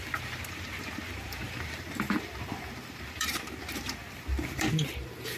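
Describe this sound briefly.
A pot and dishes knocking and clinking as they are handled.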